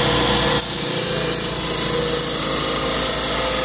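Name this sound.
belt grinder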